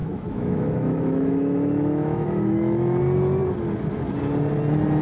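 Chevrolet Camaro ZL1's supercharged 6.2 L V8 with an AWE Touring cat-back exhaust, heard from inside the cabin, accelerating through the gears: the pitch climbs steadily, drops with an upshift a little under four seconds in, then climbs again.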